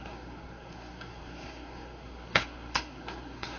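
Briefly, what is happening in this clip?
Eating at a table: scattered sharp clicks of a metal fork against a bowl and dishes.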